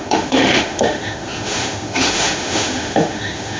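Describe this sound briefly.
A metal spoon stirring and fluffing cooked rice in an aluminium pressure cooker pot, clinking and scraping against the pot in irregular knocks.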